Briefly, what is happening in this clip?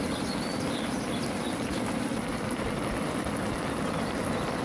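Ramyun broth bubbling on a cast-iron cauldron-lid griddle, a steady hiss that grows louder.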